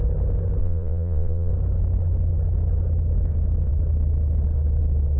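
Yamaha MT-07's 689 cc parallel-twin engine running loud and steady in fourth gear as the bike slows, a deep low rumble with no wind noise.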